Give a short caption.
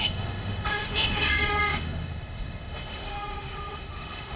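Dense road traffic with the steady rumble of engines passing close by, punctuated by vehicle horns.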